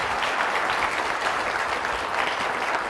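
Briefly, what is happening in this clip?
Audience applauding.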